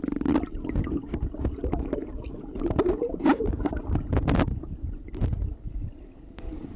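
Heard with the microphone underwater: muffled gurgling and churning of pool water as an Appenzeller Sennenhund paddles past, with several sharp knocks through it.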